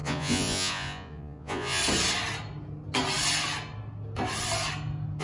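A scraper rasping across the steel cooking surface of a Camp Chef flat-top griddle in about five repeated strokes, each roughly a second long, clearing cooked-on residue from the plate.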